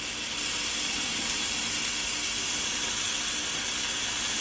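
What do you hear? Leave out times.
Risotto cooking in a stainless steel pot while it is stirred with a wooden spoon: a faint, steady sizzling hiss.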